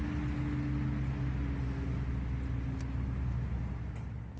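Small boat's motor running steadily under way, with a steady hiss over it. It cuts off abruptly near the end.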